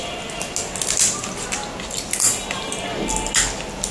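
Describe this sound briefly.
Fingers mixing and picking up rice on a ceramic plate while eating by hand.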